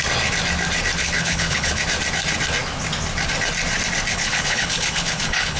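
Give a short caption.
Fresh turmeric root grated by hand on a coconut grater lined with banana leaf, pushed up and down in scratchy rasping strokes. A few scattered scrapes come first.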